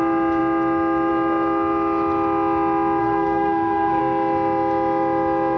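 Riverboat's horn sounding one long, steady blast of several tones at once: the departure signal that the boat is about to leave.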